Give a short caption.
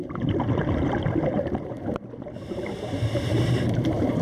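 Scuba regulator breathing heard underwater.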